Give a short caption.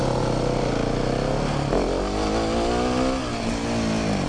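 Husqvarna 701's single-cylinder four-stroke engine pulling hard as the bike accelerates.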